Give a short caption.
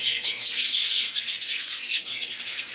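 Budgerigars chattering and warbling without pause, a dense, high-pitched stream of overlapping chirps and squawks.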